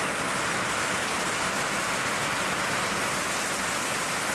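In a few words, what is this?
rain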